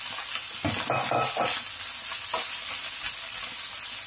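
Beans, beef mince and onion sizzling in a frying pan while a wooden spatula stirs them, with a cluster of scraping knocks of the spatula about a second in.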